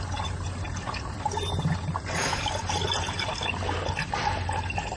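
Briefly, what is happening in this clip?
Pink coolant pouring in a steady stream into the plastic coolant expansion tank of a Porsche 996 Turbo, topping up the cooling system during air bleeding. A steady low hum runs underneath.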